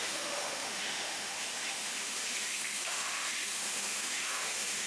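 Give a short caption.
Steady outdoor hiss of water and insects.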